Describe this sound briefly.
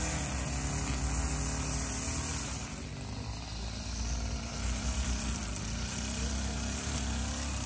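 Small-engine string trimmer running steadily while cutting grass, its level swelling and easing a little as it works.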